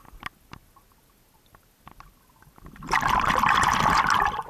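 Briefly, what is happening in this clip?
Scuba diver breathing through a regulator underwater.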